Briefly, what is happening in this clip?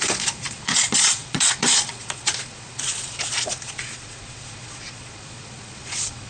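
Hands rubbing and smoothing a photo down onto paper.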